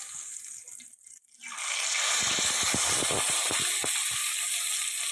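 Turmeric-marinated fish pieces going into hot oil in a clay pot. The oil hisses quietly at first, then from about one and a half seconds in it sizzles loudly with sharp crackling pops as the fish starts to fry.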